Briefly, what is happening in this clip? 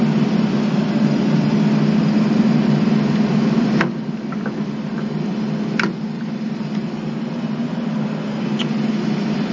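A steady low machinery hum, with a few sharp metallic clicks as cartridge fuses are pulled from and pushed into the disconnect's fuse clips with channel-lock pliers.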